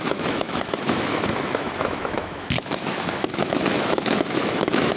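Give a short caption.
Fireworks bursting in a dense barrage.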